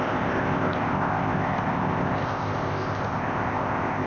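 Steady outdoor background rumble and hiss, like distant traffic, with a low steady hum that stops about three and a half seconds in.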